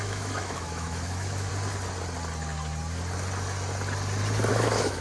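Jeep Wrangler's engine pulling under load as the Jeep crawls up a steep, slick rock slab. It rises in pitch and loudness about four and a half seconds in as the throttle is given more.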